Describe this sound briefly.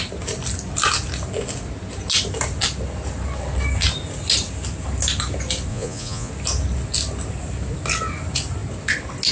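A person chewing and eating by hand close to the microphone: a scattered run of short wet mouth clicks and smacks.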